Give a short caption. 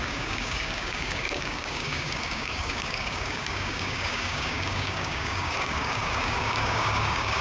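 Steady outdoor hiss like running water or light rain.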